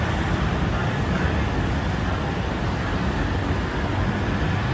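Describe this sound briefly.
Steady road traffic noise from slow, congested cars, vans and motorcycles, with a low engine hum underneath.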